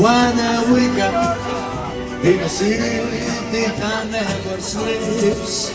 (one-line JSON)
{"title": "Madrid, subway, line - man sining new york, new york", "date": "2014-11-30 12:15:00", "description": "one of many subway performers entertaining passengers with frank sinatra's \"new york, new york\".", "latitude": "40.44", "longitude": "-3.68", "altitude": "703", "timezone": "Europe/Madrid"}